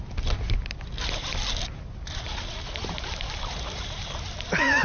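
Clicks and rustling from handling close to the microphone, then a steady soft hiss, and a short man's exclamation near the end.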